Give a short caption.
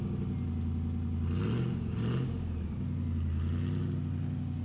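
Engine of a large off-road camper truck running and pulling through mud, its revs rising and falling, with a thin wavering whine above it.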